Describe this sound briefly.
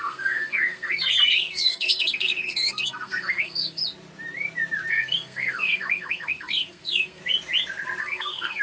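Male white-rumped shama singing hard, a long run of rapid, varied whistled and chattering phrases with short breaks between bursts. Such heavy singing is a sign of a male in breeding condition.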